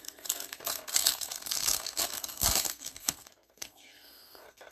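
Foil wrapper of a 2020 Topps Inception baseball card pack being torn open and crinkled by gloved hands. The dense crackle stops about three and a half seconds in, leaving only faint handling of the cards.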